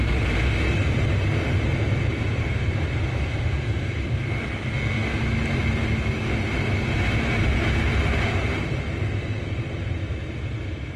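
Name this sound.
snowmobile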